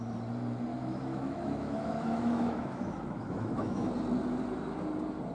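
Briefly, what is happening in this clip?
A car passing on the street.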